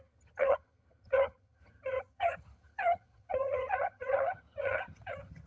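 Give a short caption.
Beagle puppy giving high-pitched yips and bawls while running a rabbit's scent trail.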